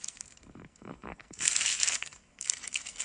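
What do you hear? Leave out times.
Thin clear plastic packets crinkling and crackling as they are picked up, squeezed and shuffled through by hand, in irregular bursts.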